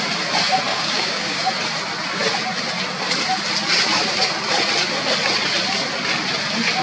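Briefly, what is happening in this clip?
Steady outdoor background noise with indistinct voices.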